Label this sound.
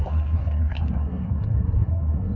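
boat engine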